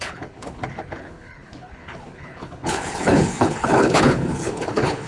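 Irregular knocks and clatter, sparse at first and then louder and denser from about three seconds in, with a faint steady ringing tone behind.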